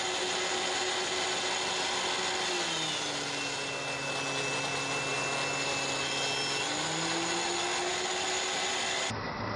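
Benchtop thickness planer running: its steady motor hum sags in pitch for about four seconds as a block of wood is fed through and cut, then climbs back once the load comes off. Near the end the sound changes abruptly to a duller hum.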